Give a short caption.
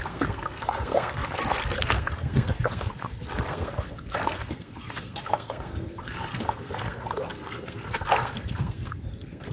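Water splashing and trickling in irregular bursts.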